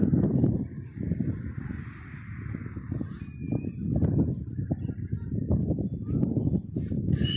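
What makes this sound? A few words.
wind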